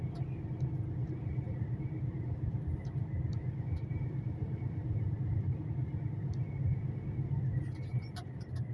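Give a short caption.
Truck engine and road noise heard inside the cab while driving.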